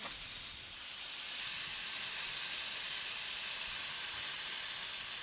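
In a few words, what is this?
hiss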